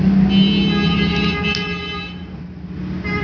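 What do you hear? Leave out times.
Street traffic: a vehicle engine drones.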